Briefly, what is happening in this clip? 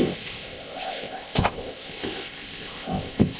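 Aerosol lubricant spraying on a truck door's hinges and lock with a steady hiss, broken by several sharp clicks as the door mechanism is worked.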